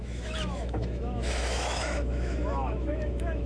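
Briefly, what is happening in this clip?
Sportfishing boat's engine running with a steady low drone under distant voices of other anglers.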